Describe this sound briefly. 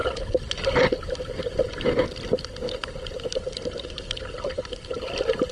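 Underwater sound picked up by a submerged camera while snorkelling: muffled, steady water noise with many scattered clicks and crackles.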